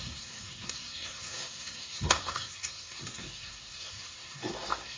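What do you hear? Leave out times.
Chicken frying in hot oil in a wok, a steady sizzle. Over it come several sharp metal clacks as a metal spatula scrapes the wok and taps the wire strainer while fried pieces are lifted out.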